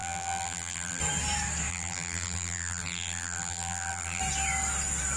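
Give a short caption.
Birds chirping in short sweeping notes, with an on-and-off whistled tone, over a steady high insect hum and a low steady rumble.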